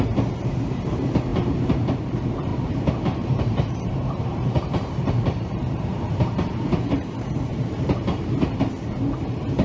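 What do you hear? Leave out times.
A passenger train passing close by, its wheels clicking over the rail joints in a fast, steady run of clatter.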